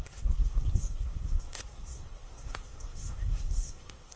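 Knife working inside a freshly shot young goat's carcass as it is field dressed, giving a scatter of small clicks and crackles over an uneven low rumble.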